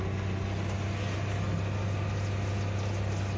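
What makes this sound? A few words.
car engine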